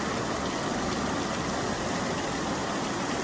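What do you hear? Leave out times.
Heavy rain pouring and floodwater rushing down a street in a flash flood: a steady, loud rushing noise.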